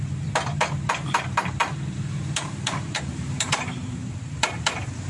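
A series of sharp knocks, about a dozen in short irregular runs of two to six, over a low steady hum.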